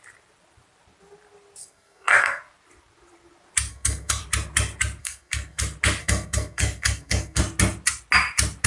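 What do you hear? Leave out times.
Stone pestle pounding garlic and chillies in a stone mortar, grinding a spice paste.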